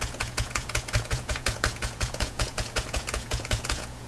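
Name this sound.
sponge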